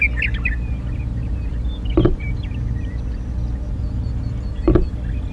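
A steady low rumble with faint, short high chirps over it, and two dull knocks about two and a half seconds apart.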